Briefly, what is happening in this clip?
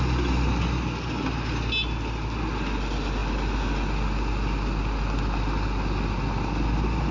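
Heavy diesel engine of a Scania lowboy truck running as the loaded rig moves off.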